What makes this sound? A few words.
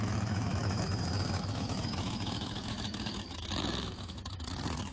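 car engine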